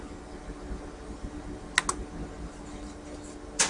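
Computer mouse clicking: a quick double click about two seconds in, then a short run of clicks near the end, over a steady low hum.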